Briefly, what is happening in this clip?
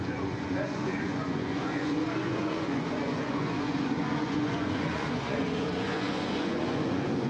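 A pack of dirt-track race cars running laps together, their engines blending into a loud, steady drone that swells and fades as the cars pass, heard from the grandstand.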